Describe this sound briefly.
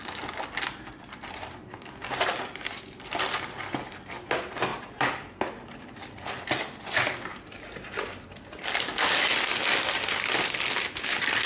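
Unboxing rustle of a Lego set: the cardboard box handled and opened.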